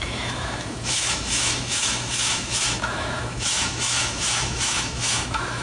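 Short puffs of breath blown through a drinking straw onto wet acrylic pour paint, about two a second, in two runs of about five with a short pause between.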